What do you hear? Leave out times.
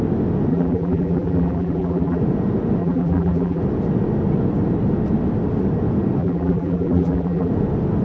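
Steady cabin noise of a jet airliner in cruise, heard inside the cabin: an even, low rush of engines and airflow.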